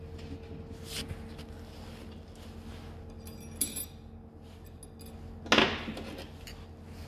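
Steel parts clinking and knocking on a steel workbench as a steel shaft with a ball bearing is handled: a few scattered clinks, a sharp ringing clink about three and a half seconds in and the loudest knock about five and a half seconds in.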